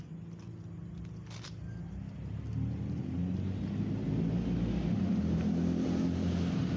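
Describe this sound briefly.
A motor vehicle engine running in the background.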